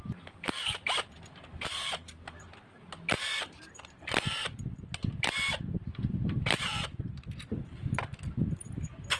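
Cordless drill-driver with a socket spinning out motorcycle engine case bolts, run in about seven short bursts.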